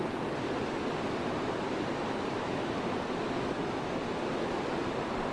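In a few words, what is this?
stream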